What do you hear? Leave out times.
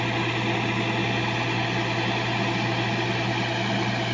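Yanmar combine harvester's diesel engine running steadily at working speed while the unloading auger discharges threshed rice grain.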